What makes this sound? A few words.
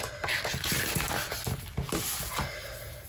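paper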